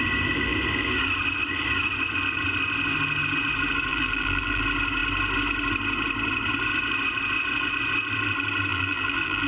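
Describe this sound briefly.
Motorcycle engine running at low road speed.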